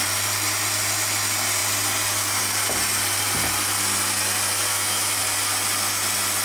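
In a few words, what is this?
model motor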